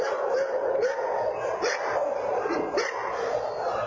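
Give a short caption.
Many shelter dogs barking, yipping and howling at once in a kennel block, a loud, continuous din of overlapping voices.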